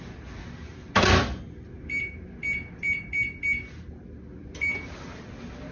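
Microwave oven door shut with a thud, then five short keypad beeps as the cooking time is punched in, and one more beep about a second later as it is started.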